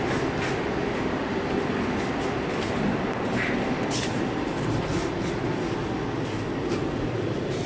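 Steady air-conditioning rumble with a few faint scattered clicks.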